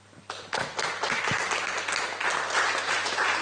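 Audience applauding, beginning about half a second in and continuing as dense, even clapping.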